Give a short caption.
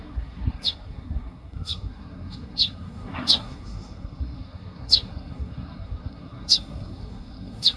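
Eurasian tree sparrows chirping.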